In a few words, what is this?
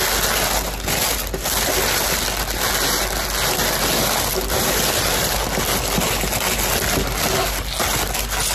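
paper packing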